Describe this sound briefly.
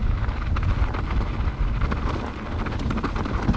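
Mountain bike riding down a rough dirt trail: wind buffeting the camera microphone in a heavy rumble, with steady clatter and rattling of the bike over the rough ground.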